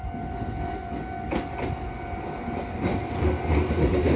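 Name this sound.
train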